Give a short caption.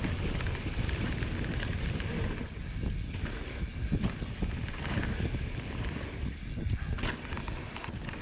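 Wind buffeting the microphone over the rolling noise of a Marin Alpine Trail XR mountain bike riding down a rough trail, with scattered knocks and rattles from the bike over bumps.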